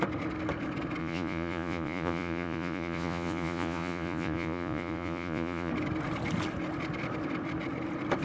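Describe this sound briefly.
Small outboard motor idling steadily, with a few sharp knocks and bumps from handling in the boat.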